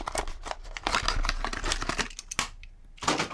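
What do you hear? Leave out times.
Toy packaging of card and plastic being handled and opened to free a die-cast model.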